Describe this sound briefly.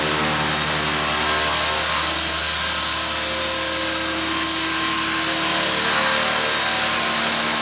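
Esky King electric RC helicopter hovering: a steady whine of the motor and spinning rotors, its pitch wavering slightly as it holds in place.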